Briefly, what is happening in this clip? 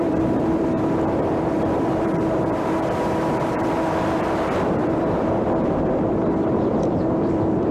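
Electric motor and propeller of a homemade RC airplane running at a steady pitch, a constant hum under a heavy rush of wind noise.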